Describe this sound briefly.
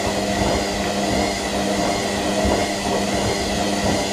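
Indesit front-loading washing machine running a wash, its drum turning through sudsy water: a steady motor hum with water swishing in the drum.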